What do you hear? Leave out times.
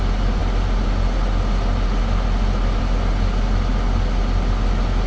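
MAN TGS 26.440 truck's six-cylinder diesel engine running steadily at idle, a deep even rumble.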